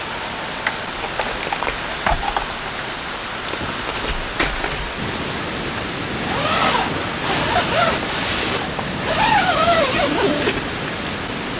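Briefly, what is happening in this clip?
Steady rain falling on tent fabric, an even hiss.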